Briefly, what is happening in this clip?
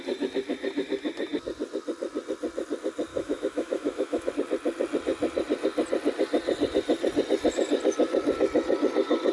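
G-scale Bachmann model steam locomotive running on its test run with a Railpro control board, making a steady, fast rhythmic pulsing as it pulls its coaches along the track.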